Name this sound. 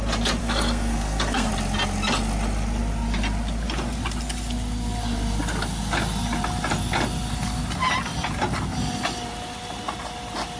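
excavator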